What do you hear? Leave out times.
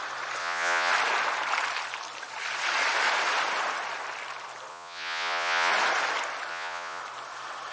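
Small sea waves breaking and washing up a beach.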